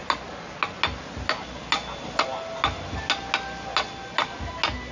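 A hatchet head tapping the metal end cover of a small electric water pump motor, about a dozen sharp metallic knocks at two to three a second, each with a brief ring. The taps go around the cover's rim, as when working the end cover loose from the motor housing to take the motor apart.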